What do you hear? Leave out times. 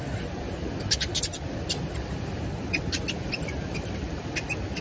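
Steady rushing outdoor noise.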